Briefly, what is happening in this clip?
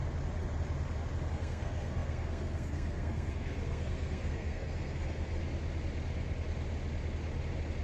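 Steady low engine rumble of heavy vehicles idling, the parked fire engines' diesel engines, over a constant wash of street noise.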